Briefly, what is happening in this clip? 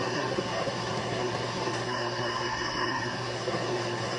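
Shigiya GU-30B universal cylindrical grinder running its automatic traverse grinding cycle in coarse feed: a steady machine hum made of several even tones.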